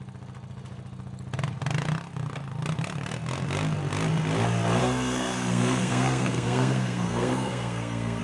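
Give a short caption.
Snow-plow vehicle engines running and revving as they push snow: a pickup truck plow and a plow-equipped ATV, the engine pitch rising and falling with the pushes.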